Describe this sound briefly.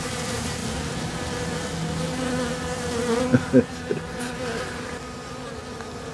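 Honeybees buzzing close to the microphone: a steady, even hum of wingbeats.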